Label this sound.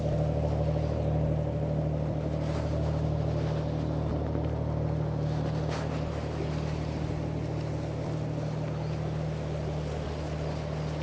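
boat engine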